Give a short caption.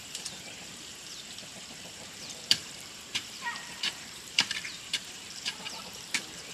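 Small hand hoe chopping into soil and knocking against stones in a flower bed.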